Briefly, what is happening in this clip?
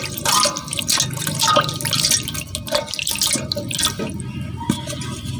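Dried pure cement pieces being crumbled and squeezed by hand in water in a metal basin.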